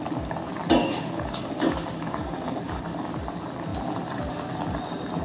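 Broth at a rolling boil in a stainless steel pot, stirred with a plastic spoon that knocks against the pot twice, about a half and one and a half seconds in.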